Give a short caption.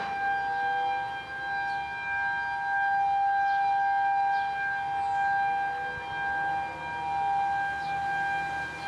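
Federal Signal 2001-130 SRNB outdoor warning siren sounding a steady Alert tone at full speed, swelling and fading as its horn rotates. Fainter sirens glide up and down in pitch beneath it.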